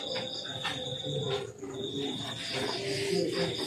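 Crickets trilling, a steady high-pitched trill with a second, pulsing note just above it.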